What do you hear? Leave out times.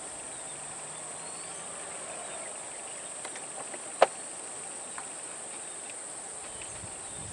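Outdoor ambience: a steady high-pitched insect drone.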